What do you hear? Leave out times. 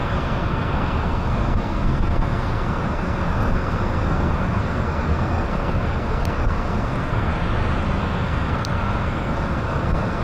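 Tractor engine idling steadily.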